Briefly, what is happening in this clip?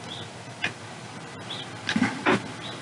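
Handling noise at a soldering bench.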